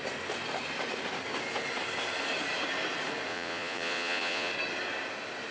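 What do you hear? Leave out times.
Double-stack container well cars of a freight train rolling past close by: a steady loud noise of steel wheels on the rails, with a high wheel squeal that swells and fades several times.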